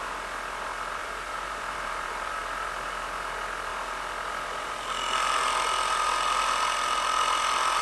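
50-year-old Johnson 2 HP Seahorse two-stroke outboard running steadily, pushing the canoe along. It gets louder about halfway through.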